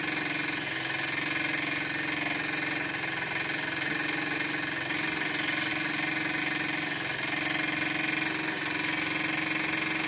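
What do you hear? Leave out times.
Microcosm M1 double-acting marine steam engine, 9.5 mm bore by 15 mm stroke, running steadily under steam at about 7.5 to 8 pounds of boiler pressure.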